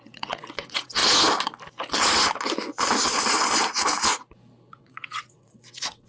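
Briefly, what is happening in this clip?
Close-miked eating sounds of black bean noodles (jjajangmyeon).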